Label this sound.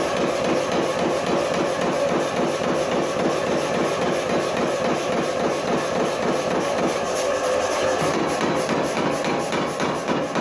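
power hammer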